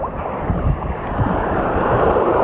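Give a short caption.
A wave surging in and washing over the shallow reef.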